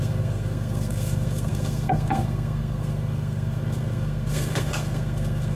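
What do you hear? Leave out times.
A bamboo cutting board being lifted off the kitchen counter: a click.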